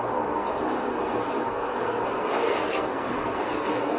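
A steady rushing noise with a faint constant tone in it, and a couple of soft short sounds about three seconds in.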